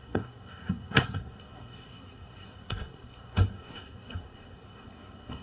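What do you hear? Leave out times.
Irregular knocks and clicks of particleboard drawer panels being handled and fitted together while assembling an IKEA MALM dresser drawer, about eight in all.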